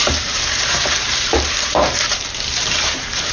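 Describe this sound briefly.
Gloved hands squishing and kneading raw sausage meat with chopped vegetables in a mixing bowl: a soft, wet squelching with a few short, soft knocks.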